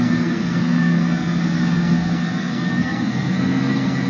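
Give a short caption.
Self-propelled forage harvester working in standing maize.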